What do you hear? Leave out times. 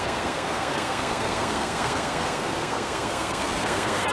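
Ocean surf.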